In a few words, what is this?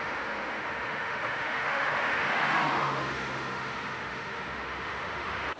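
car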